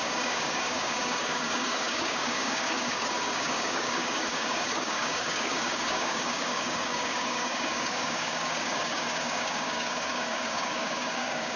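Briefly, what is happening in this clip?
Tractor engine running steadily under load while its rear rotary tiller churns through wet paddy mud, with a steady whine from the drive over the dense mechanical noise.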